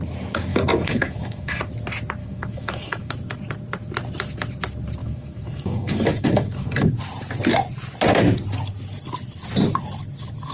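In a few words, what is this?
air blow gun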